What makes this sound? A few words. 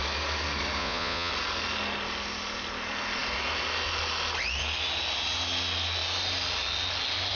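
car polisher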